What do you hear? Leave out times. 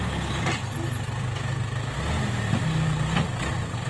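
Case 580K backhoe loader's four-cylinder diesel engine running under load.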